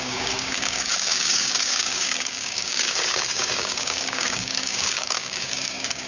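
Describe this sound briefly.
Shark upright vacuum cleaner running on carpet.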